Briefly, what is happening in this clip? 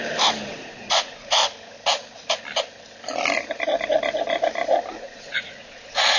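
An African elephant close to the microphone, making irregular short bursts of blowing and scraping noise with sharp knocks among them.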